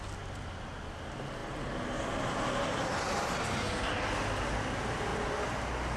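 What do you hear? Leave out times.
Road traffic passing by.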